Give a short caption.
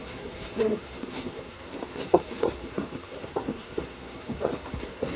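Small metal clicks and scratchy creaks from a screw-type chain breaker being turned to press a rivet out of a motorcycle roller drive chain.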